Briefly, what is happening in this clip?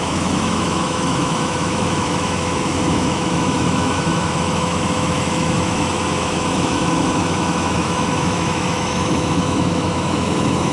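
Tracked stump grinder running steadily while its cutter wheel grinds into a stump, with an even pitched whine over the engine noise.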